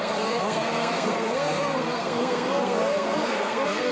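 Several radio-controlled short-course trucks racing together, their motors whining and constantly rising and falling in pitch as they accelerate and brake around the track.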